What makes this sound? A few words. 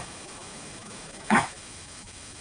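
person exercising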